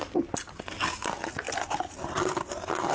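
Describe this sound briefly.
Carbonated white ice being bitten and chewed close to a clip-on microphone.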